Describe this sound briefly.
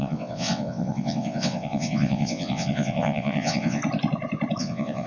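A faint engine running steadily at a distance, with a thin steady high whine above it and a few soft clicks.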